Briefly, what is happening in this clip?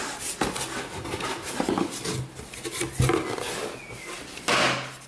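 Cardboard packaging scraping and rustling as a box's outer sleeve is slid off and its flaps are opened.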